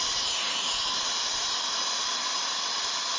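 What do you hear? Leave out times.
Air-acetylene brazing torch burning with a steady hiss as it heats copper refrigerant line joints.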